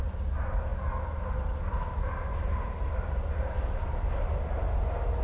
Prague, Czech Republic - Na Cibulce
Soundscape from the park Na Cibulce, water, lake and birds.
Prague-Prague, Czech Republic, 2 August 2012, ~16:00